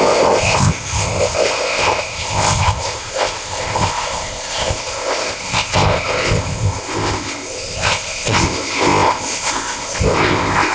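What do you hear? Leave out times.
Radio-controlled 3D helicopter flying aerobatics: the drive and rotor pitch rises and falls as the rotor is loaded and unloaded, with a whooshing main rotor and frequent sharp cracks over a constant low hum.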